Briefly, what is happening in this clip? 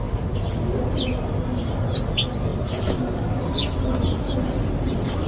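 European goldfinches calling in an aviary: a steady stream of short, high chirps and twitters.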